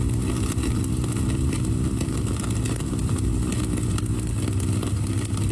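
Propane infrared broiler burner of a Gaspro 1500°F steak grill running at full heat: a steady low roar with a hum, with scattered crackles and pops from the ribeye searing beneath it.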